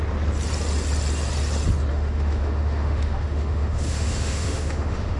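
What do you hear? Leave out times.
Wind buffeting the microphone as a steady low rumble.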